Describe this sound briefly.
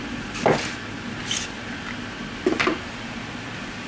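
Objects handled on a wooden tabletop.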